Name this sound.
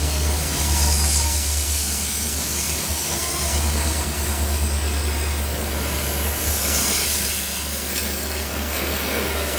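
freight train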